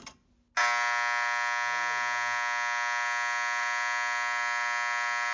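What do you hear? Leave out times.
FCI MS-2 dual-action pull station being lifted and pulled, with a few sharp clicks.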